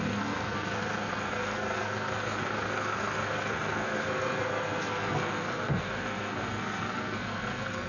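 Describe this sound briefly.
Vehicle engine idling steadily.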